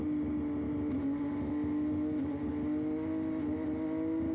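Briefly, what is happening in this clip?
Racing motorcycle engine revved in quick throttle blips, each pitch sweeping up and straight back down.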